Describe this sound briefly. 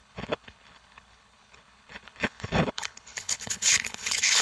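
A few faint clicks.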